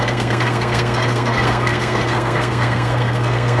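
Overhead line shaft turning, with its flat belts and pulleys running: a steady low hum with a faint thin whine above it.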